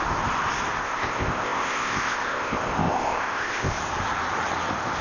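Strong wind gusts buffeting the microphone in irregular low rumbles over a steady rushing hiss.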